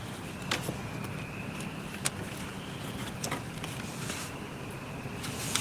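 A 12 mm wrench working the air-line fittings on a Land Rover LR3's front transfer relief valve: a few short, irregularly spaced clicks over a steady low background hum.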